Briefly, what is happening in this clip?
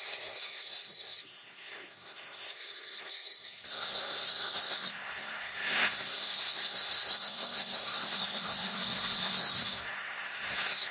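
Angle grinder cutting leaf spring steel with an abrasive disc: a loud, high screech whose motor pitch sags and recovers as the disc bites. It stops briefly several times and starts again.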